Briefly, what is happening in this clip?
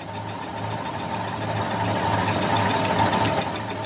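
Metal lathe turning down a crankshaft: a steady high-pitched whine from the cut pulses with each turn over a low machine hum.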